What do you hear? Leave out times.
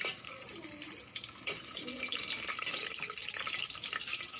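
Hot cooking oil sizzling and crackling as peeled boiled eggs are dropped into an aluminium pot and fried.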